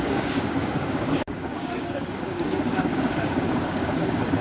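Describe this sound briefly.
Several people talking indistinctly over each other in a crowded shop, over a steady background noise.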